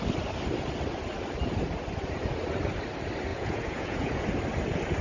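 Ocean surf washing in over shallow sand, a steady rushing of breaking waves and foam.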